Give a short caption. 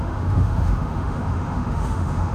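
A car driving steadily on a city highway: continuous low rumble of tyres and engine, with no sharp events.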